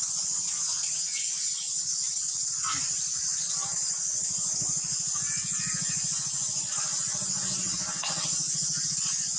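A steady high-pitched insect chorus, like crickets or cicadas, over a low steady hum, with a few short sharp clicks; the loudest click comes about eight seconds in.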